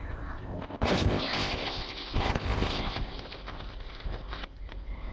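A car crash heard through a dashcam: a sudden loud crash about half a second in, a second loud burst about a second and a half later, then the noise dies away.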